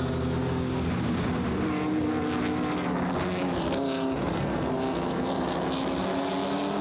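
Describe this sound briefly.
Ferrari 250 GT SWB Berlinetta Competizione's 3-litre V12 at racing speed, its engine note dropping in pitch in steps a few times.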